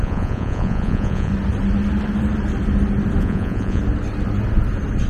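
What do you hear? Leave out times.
Steady low rumble of road traffic, with a low engine hum underneath.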